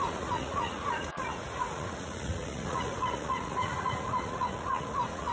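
Sea bird calling in a fast run of short, repeated notes, about four a second, with a pause of a second or so in the middle, over the steady rush of ocean surf.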